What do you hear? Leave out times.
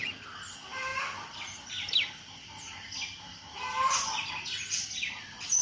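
Several budgerigars chattering.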